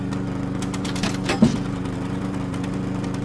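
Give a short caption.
Small motor of a miniature soybean-sieving machine running with a steady hum.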